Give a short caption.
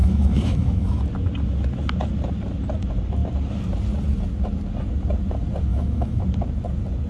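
Lop-eared rabbits chewing pellets from a bowl close to the microphone: quick, even crunching that runs on.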